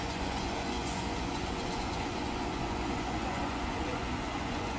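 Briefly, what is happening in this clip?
FS E.652 electric locomotive moving slowly past at close range.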